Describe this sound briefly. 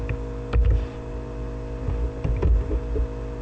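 Steady electrical hum made of several held tones, with a few soft clicks and knocks of keys being typed on a computer keyboard.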